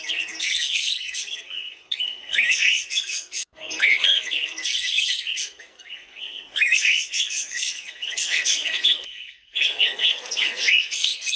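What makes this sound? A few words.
cockatiel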